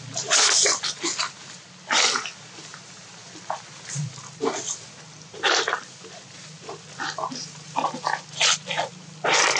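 A series of short, sharp animal calls, a second or more apart, the loudest about half a second in. A faint steady low hum runs underneath.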